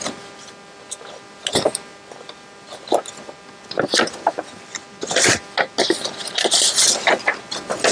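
Paper ephemera being handled: sheets and small card pieces rustling and crinkling in short, irregular bursts, busiest in the second half.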